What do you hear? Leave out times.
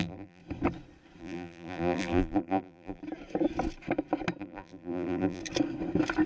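Dry grass stubble rustling and scraping against the camera and microphone as it is moved.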